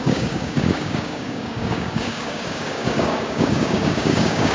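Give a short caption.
Wind buffeting the microphone over small waves washing onto a sandy shore.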